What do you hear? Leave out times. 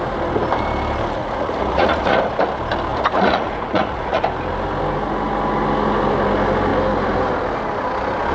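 Hidromek HMK 102B backhoe loader's diesel engine running steadily as the front loader bucket tips out soil and stones.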